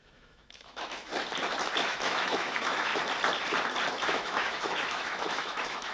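Audience applauding, beginning about a second in after a brief silence and easing off near the end.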